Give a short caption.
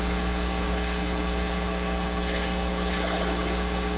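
Steady electrical mains hum, made of several unchanging tones.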